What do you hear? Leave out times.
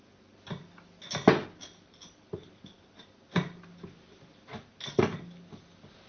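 Metal parts of a 3D printer's gantry and extruder carriage being handled and fitted: a string of light metallic clicks and knocks.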